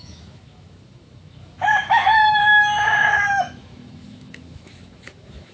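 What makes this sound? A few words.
rooster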